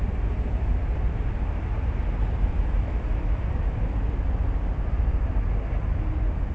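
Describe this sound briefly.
Steady low rumble of a ship's engine under way, heard from on board, with a noisy hiss over it.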